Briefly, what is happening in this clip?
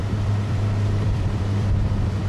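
Small motorboat running under way: a steady engine hum, with water rushing along the hull and wind buffeting the microphone.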